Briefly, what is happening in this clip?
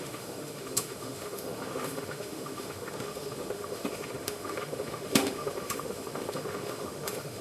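Dal bubbling at a boil in an open pressure cooker as pieces of dhokli dough are dropped in.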